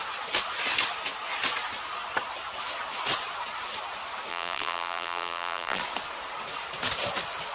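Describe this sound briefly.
About a dozen sharp, irregular knocks, like a tool striking wood or bamboo.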